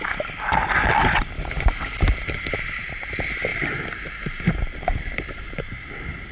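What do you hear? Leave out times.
Underwater sound through a camera's waterproof housing.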